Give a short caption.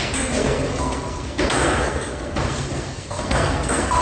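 Table tennis ball clicking off paddles and the table during a doubles rally, sharp clicks at irregular intervals.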